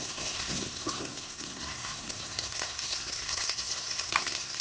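Hot cooking oil sizzling steadily around whole green chillies just dropped into it with chilli powder.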